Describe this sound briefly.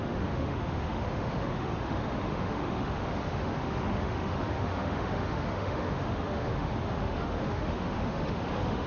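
Heavy surf of a rough sea washing and breaking continuously on the shore, with wind rumbling on the microphone.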